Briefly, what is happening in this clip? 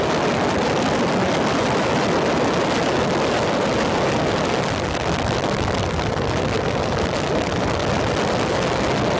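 Onboard sound of a Peugeot racing prototype at speed: the engine running loud and steady, mixed with wind buffeting the microphone.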